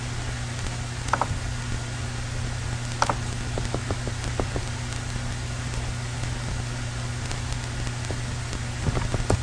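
Steady low computer hum with a few separate mouse-like clicks, then a quick run of keyboard keystrokes near the end as a web address is typed.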